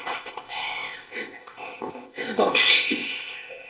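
Baby laughing in repeated bursts, the loudest peal about three seconds in.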